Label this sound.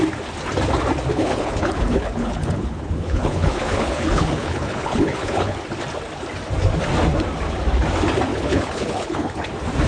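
sea waves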